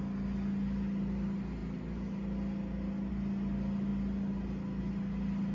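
Steady low machine hum with a low throb repeating about twice a second, from equipment running in the lab room.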